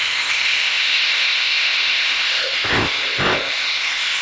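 Flawless Legs battery-powered electric shaver running with a steady high whirring hiss. A short click about half a second in and two short knocks around three seconds in come from handling the shaver.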